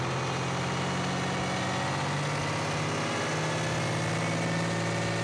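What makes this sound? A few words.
diesel engine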